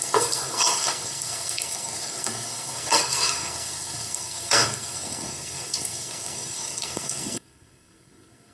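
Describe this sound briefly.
Oil sizzling steadily as flat cakes shallow-fry in a pan, with repeated sharp clicks and scrapes of a metal spatula against the pan as they are turned.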